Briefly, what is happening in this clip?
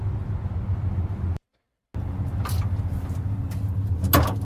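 Steady low rumble of outdoor city ambience with distant traffic.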